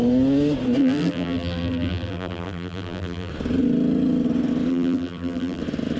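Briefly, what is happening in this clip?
KTM SX 125 single-cylinder two-stroke dirt bike engine being ridden, its pitch climbing and falling with the throttle.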